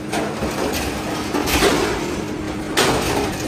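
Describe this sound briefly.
Resistance spot welder joining the galvanized steel halves of a motorcycle fuel tank.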